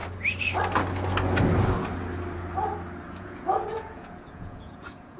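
Dogs giving several short barks and yelps, over a low noise that swells to its loudest about one and a half seconds in and then fades.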